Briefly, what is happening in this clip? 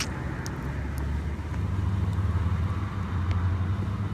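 Road traffic passing: vehicles go by one after another, each swelling and fading over a steady low rumble, with a couple of sharp clicks.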